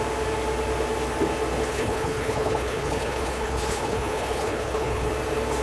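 Steady machine hum, a constant mid-pitched tone over a low rumble, with one faint click about four seconds in.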